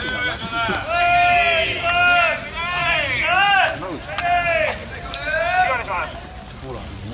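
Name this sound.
voice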